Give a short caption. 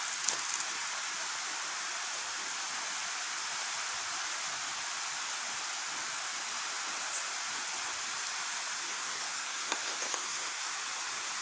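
Steady rush of flowing river water.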